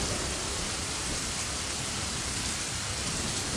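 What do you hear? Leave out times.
Heavy rain pouring steadily.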